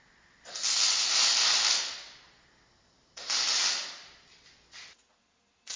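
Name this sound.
welder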